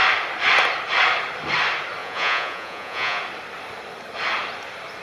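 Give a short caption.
JNR Class C10 steam tank locomotive C10 8 pulling away from a station.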